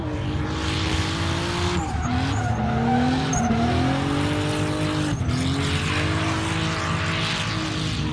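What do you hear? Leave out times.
Car engine revving hard, its pitch climbing and falling over and over, over a haze of tyre skid noise, as a car does when drifting.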